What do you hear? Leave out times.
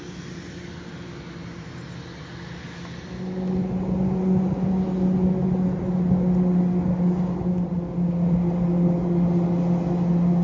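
A self-propelled forage harvester's engine runs steadily while it chops maize some way off.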